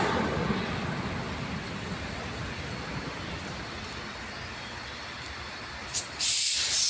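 Jet airliner passing low overhead, its engine rumble fading steadily as it moves away. Near the end, two short, loud, high hiss-like bursts.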